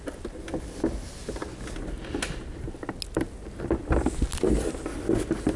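Scattered light clicks, taps and soft knocks of a Harley-Davidson's plastic outer fairing being worked up and around the headlights to free it, with a few duller bumps near the end.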